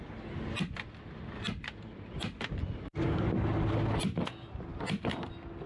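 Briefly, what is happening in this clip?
Hand staple gun firing staples through fabric and trim into a plywood panel.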